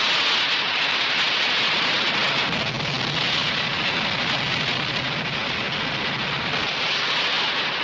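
Missile launch: a loud, steady rushing blast of rocket exhaust that sets in sharply just after the start and cuts off abruptly near the end.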